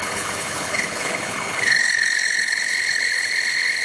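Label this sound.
metal lathe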